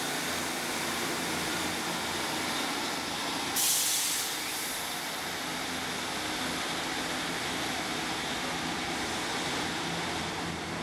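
Great Western Railway diesel multiple unit running beside the platform, its underfloor diesel engines giving a steady, loud drone, with a short burst of hiss about three and a half seconds in.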